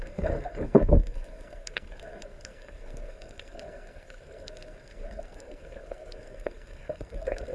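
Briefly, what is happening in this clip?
Muffled water noise from an action camera held just under the sea's surface while snorkelling: sloshing and gurgling water.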